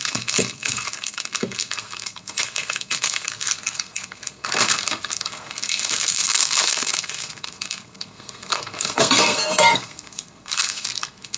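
Thin plastic wrap crinkling and rustling in irregular bursts as it is snipped with scissors and peeled off a frozen block of udon noodles. A louder clatter with a short ring comes about nine seconds in.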